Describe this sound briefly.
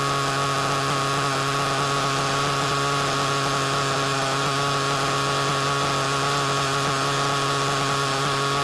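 Small single-cylinder nitro glow engine of a Kyosho Inferno MP9 1/8-scale RC buggy, heard loud and close.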